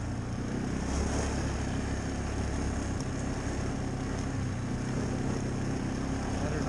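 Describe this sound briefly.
Yamaha ATV engine running hard on a trail ride, its note stepping up and down a few times as the throttle changes, over the rush of tyres and wind.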